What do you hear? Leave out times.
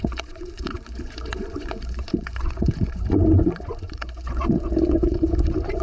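Seawater sloshing and gurgling, with frequent small clicks and knocks over a steady low rumble.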